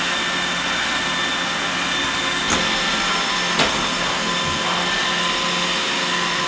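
iRobot Roomba 805 robot vacuum running across a hardwood floor: a steady motor whine and whir from its vacuum and brushes, with two short clicks about two and a half and three and a half seconds in.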